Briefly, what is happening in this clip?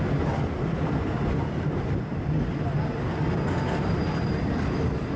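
A moving train's steady rumble of wheels on the rails.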